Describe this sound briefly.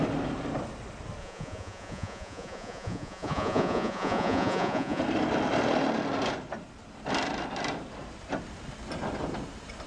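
Small narrow-gauge steam tank locomotive No. 4 moving slowly past, with irregular noisy bursts and clattering.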